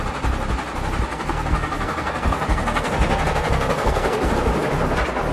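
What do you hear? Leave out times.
Model train running on the layout's track: a fast, continuous clickety-clack of small wheels over the rail joints.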